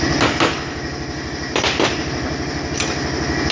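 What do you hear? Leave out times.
A hammer striking a tool on the seized nut of a pickup's radiator fan clutch to knock it loose.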